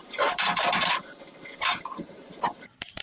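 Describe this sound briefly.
Handling noise from hands working on an instant gas water heater's fittings.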